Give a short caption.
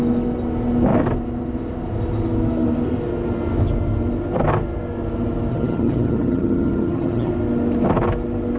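Caterpillar 930M wheel loader's diesel engine running steadily under load while pushing snow.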